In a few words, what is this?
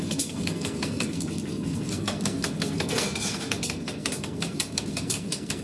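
power hammer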